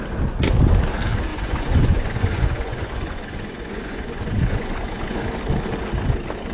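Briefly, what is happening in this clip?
Riding noise from an e-bike on a dirt trail: a gusty rumble of wind and tyres.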